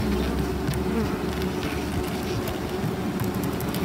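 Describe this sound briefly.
Honeybees buzzing in a faint, steady hum around an open hive, with a few light knocks of wooden hive frames being pushed together.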